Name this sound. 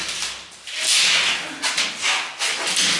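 wooden board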